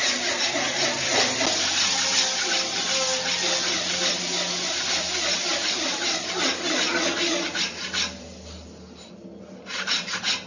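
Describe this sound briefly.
A hand tool rasping and rubbing across wood in quick, repeated strokes.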